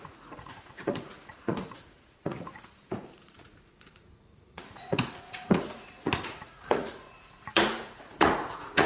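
Footsteps of heeled mules on a hardwood floor at a steady walking pace, about one and a half steps a second, getting louder about halfway through.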